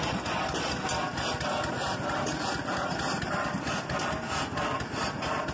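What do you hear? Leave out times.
Large old stationary engine.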